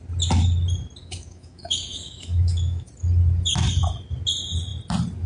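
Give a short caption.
Basketball bouncing on a court in a few scattered thuds, with short high-pitched sneaker squeaks between them.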